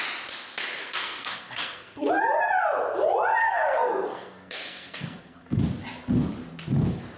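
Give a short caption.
A run of sharp taps.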